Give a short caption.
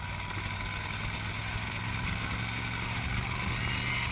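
Dune buggy engine running under load with rushing wind noise from the open vehicle's motion, growing steadily louder.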